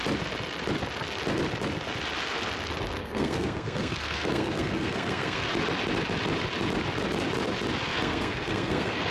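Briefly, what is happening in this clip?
Fireworks display: aerial shells bursting in a rapid, near-unbroken string of bangs that overlap one another.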